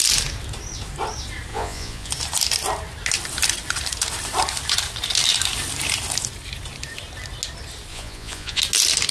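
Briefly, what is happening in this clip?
Dry leaf litter crinkling and crackling as a hand rakes through it and picks up snails, in scattered short bursts.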